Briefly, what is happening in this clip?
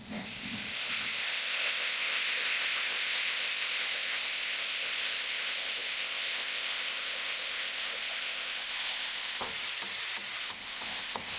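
Beef and onions sizzling loudly in a hot wok, stirred with a wooden spatula.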